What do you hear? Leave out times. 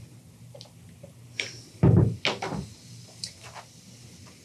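Hands handling and pinning a folded denim hem on a padded pressing board: scattered small clicks and rustles.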